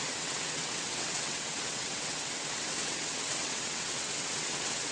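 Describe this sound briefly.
Waterfall pouring down stepped rock ledges: a loud, steady rush of falling water.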